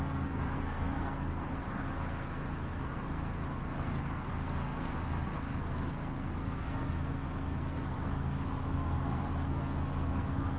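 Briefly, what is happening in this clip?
DAF XF510's PACCAR MX-13 straight-six diesel idling steadily, heard from inside the cab.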